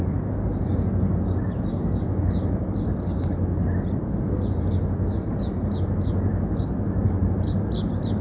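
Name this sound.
bird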